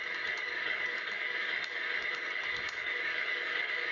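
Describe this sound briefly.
Simulated diesel truck engine idling, played by the Tamiya Grand Hauler RC truck's onboard sound unit through its small speaker.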